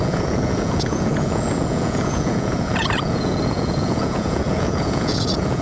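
Steady rushing of air around an LS4B glider's canopy and cockpit in flight, with no engine. A faint high tone slowly rises and falls over it, and a brief chirp sounds about halfway through.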